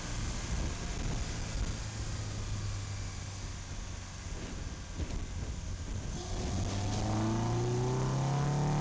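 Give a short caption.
Wind rushing over the microphone of a moving motorcycle.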